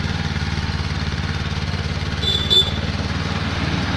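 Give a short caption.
TVS Apache RTR 160 4V BS6's single-cylinder engine idling through its stock exhaust.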